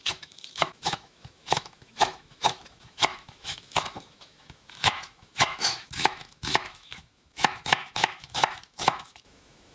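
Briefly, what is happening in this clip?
Kitchen knife chopping vegetables on a wooden cutting board.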